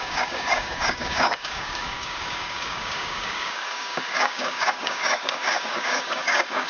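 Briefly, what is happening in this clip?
Hot-air heat gun blowing steadily while a scraper strips old paint or varnish off a wooden yacht deck, with bursts of quick rasping scrapes.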